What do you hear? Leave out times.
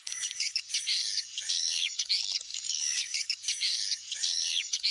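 A swiftlet lure-call recording, mixed from roosting-house sounds: many swiftlets twittering in dense, overlapping high chirps.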